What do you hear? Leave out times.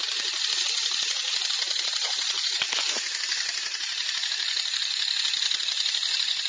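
Lego Technic pneumatic compressor driven by a Power Functions large motor, running steadily with a high mechanical rattle.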